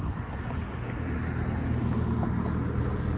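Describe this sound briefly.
Road traffic driving past over the crossing, cars and a van passing one after another with tyre noise and engine hum, and wind buffeting the microphone.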